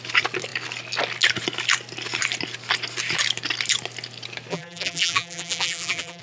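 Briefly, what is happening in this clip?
Close-miked chewing of a mouthful of broccoli, with wet mouth sounds and scattered sharp clicks over a steady low hum.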